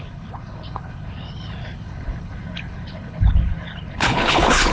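A snook striking a soft plastic mullet lure at the surface: a sudden loud splash about four seconds in, after near-quiet water.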